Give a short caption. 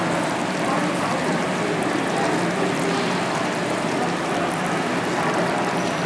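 Restaurant dining-room background noise: a steady hubbub of indistinct diners' chatter and general clatter.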